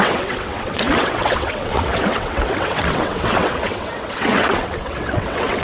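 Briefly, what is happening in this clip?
Shallow sea surf washing up over fine shingle, the water swishing and fizzing through the small stones.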